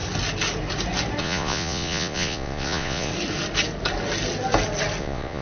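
Gloved hands kneading raw minced lamb and bulgur meatball mixture in a glass bowl: faint, irregular wet squelches and small clicks, with one slightly sharper tap near the end.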